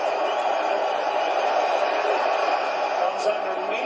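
Television broadcast of an NFL game playing in the room: steady stadium crowd noise, with faint commentators' voices near the end.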